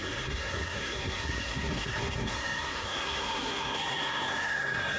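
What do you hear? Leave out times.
Radio-controlled model Focke-Wulf Fw 190's motor and propeller whining steadily as it taxis on grass.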